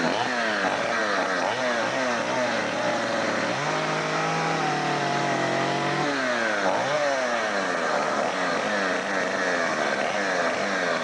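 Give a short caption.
A two-stroke chainsaw revving up and down over and over in quick swoops.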